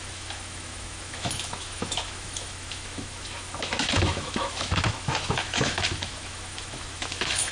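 Two dogs, a Labrador and a Border Collie, scuffling at play on a tile floor: claws clicking and scrabbling, with heavy thumps about 4 and 5 seconds in as one dog rushes past close by. A steady low hum runs underneath.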